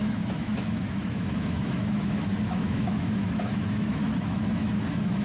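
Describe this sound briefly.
Commercial wok stove running at high flame, a loud, steady low rumble of gas burner and blower that does not change.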